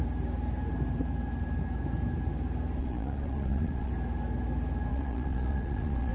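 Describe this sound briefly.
Open tour boat's engine running steadily underway, a low drone with a thin steady whine above it.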